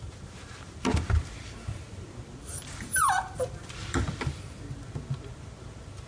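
Siberian husky puppy giving one short whimper that falls in pitch, about three seconds in. Two loud knocks come about half a second in, and another knock just after the whimper.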